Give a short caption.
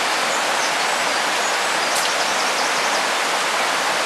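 Steady rushing hiss of river water pouring over a boulder weir into the pool.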